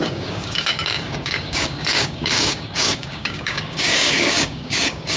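Aerosol rattle can of truck bed liner spraying in a string of short hissing bursts, with a few clicks about half a second in, and longer sprays of nearly a second near the end.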